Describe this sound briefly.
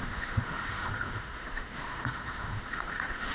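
Double-bladed paddle strokes from an inflatable kayak: the blades dip and splash in the water with scattered clicks and knocks, over a steady hiss.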